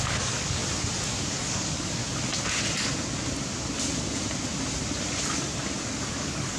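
Steady outdoor background noise with a few faint short clicks, a small cluster of them about two and a half seconds in.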